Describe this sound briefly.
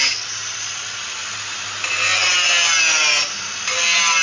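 A power tool cutting a section out of a metal bracket.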